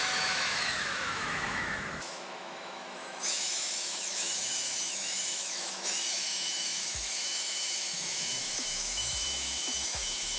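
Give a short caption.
Janvitha 550-watt handheld electric paint sprayer's motor running with a steady high whine while spraying paint.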